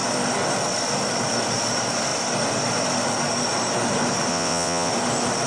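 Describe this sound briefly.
Beechcraft Model 18's twin radial engines running at low power as the aircraft taxis, a steady, even drone with propeller noise. A steady high-pitched whine lies over it throughout.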